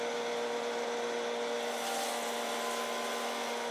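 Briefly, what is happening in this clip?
Benchtop jointer running with a steady motor hum while its cutterhead planes the edge of a rough-sawn oak board fed across it.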